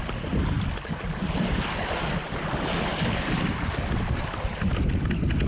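Wind buffeting the microphone in uneven gusts over the rush and splash of water along the hull of an O'Day 25 sailboat under sail.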